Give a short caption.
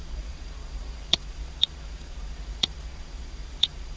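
Computer mouse button clicking.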